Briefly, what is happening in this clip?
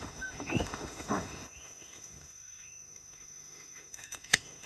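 Night-time chorus outdoors: a steady high-pitched insect trill.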